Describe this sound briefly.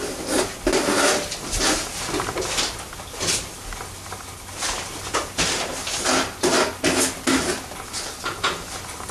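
A jar being handled.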